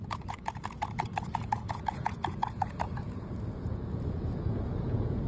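Eggs being beaten by hand in a steel tumbler, the beater clinking rapidly against the ringing metal at about six strokes a second. The beating stops about three seconds in.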